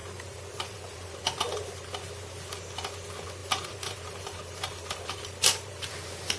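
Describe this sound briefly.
Small screwdriver driving screws through a metal adapter plate into a 2.5-inch SSD: scattered light clicks and scrapes of metal on metal.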